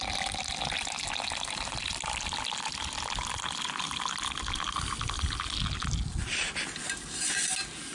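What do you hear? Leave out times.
Hot liquid pouring from a flask into a mug, a steady stream with a tone that rises slowly as the mug fills.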